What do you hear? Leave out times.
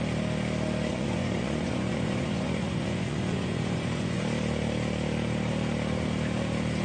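Small engine of a rice harvester running steadily at a constant speed, without revving up or down.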